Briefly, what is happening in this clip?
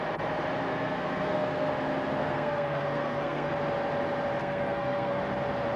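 Engines running from a mobile crane and street traffic.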